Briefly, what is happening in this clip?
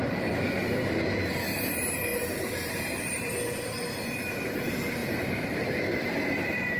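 Double-stack intermodal freight cars rolling steadily past a grade crossing. The wheels squeal on and off over a continuous rumble and clack of wheels on rail.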